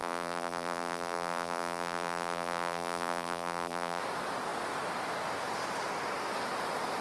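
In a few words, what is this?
ocean surf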